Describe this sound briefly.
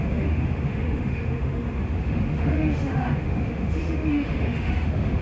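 Cabin running noise of a New Shuttle rubber-tyred people-mover car: a steady rumble of tyres on the concrete guideway.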